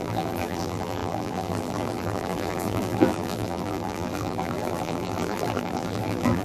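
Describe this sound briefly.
Okra stew in palm oil simmering and bubbling in a pot, a steady liquid sound broken by a few sharp knocks.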